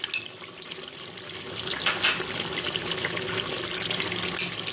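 Mutton pieces sizzling in hot oil in a metal pot, a steady frying hiss with scattered sharp crackles.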